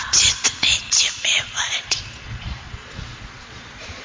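An elderly woman speaking into microphones in short, breathy phrases for about the first two seconds, then falling silent, leaving faint room tone.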